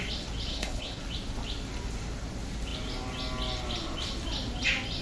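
A small bird chirping in quick runs of short, high notes, one run right at the start and a longer one from about three seconds in, over steady outdoor background noise.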